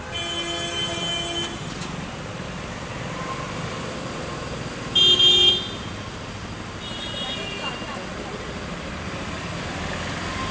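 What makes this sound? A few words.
car door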